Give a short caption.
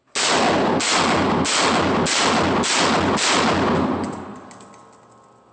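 Smith & Wesson M&P15 AR pistol with a 7.5-inch barrel, chambered in 5.56/.223, firing six rapid shots as three double taps, loud and echoing in an indoor range booth.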